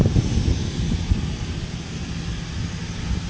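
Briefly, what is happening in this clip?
Gulfstream G550's twin Rolls-Royce BR710 turbofans running at taxi power.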